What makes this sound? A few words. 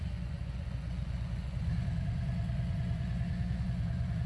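motorcycle engine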